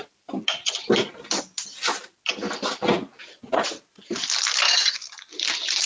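Kitchen handling noises: a run of short, irregular clatters and rustles of utensils and plastic packaging being handled, loudest about four and a half seconds in.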